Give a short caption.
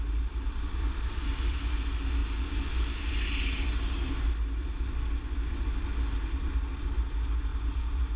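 Car's engine and road noise heard from inside the cabin while it is driven round a race track: a loud, steady low rumble.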